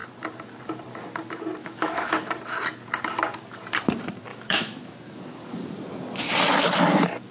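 Small plastic Shopkins toys being pecked and knocked about by a cockatiel on a wooden table: a run of light clicks and taps with two sharper clicks in the middle. A rustle lasting about a second near the end.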